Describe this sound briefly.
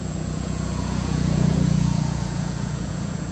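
Steady high-pitched drone of forest insects.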